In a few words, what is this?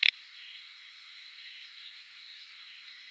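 nature ambience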